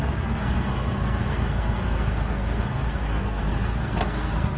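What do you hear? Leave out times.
Classic Chevrolet Camaro drag cars' engines running with a steady low rumble.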